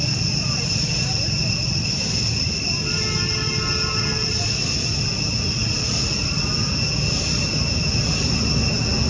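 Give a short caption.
Steady high-pitched insect drone, typical of cicadas, over a low rumble.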